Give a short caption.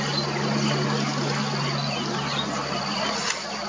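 Outdoor ambience: an insect's thin, high, steady buzz drops out and comes back several times over a low steady hum.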